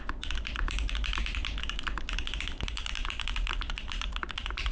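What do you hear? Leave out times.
Continuous fast typing on a gasket-mounted Matrix ME mechanical keyboard with SP-Star Meteor White switches, GMK keycaps and a flex-cut aluminium plate: a dense stream of key clacks.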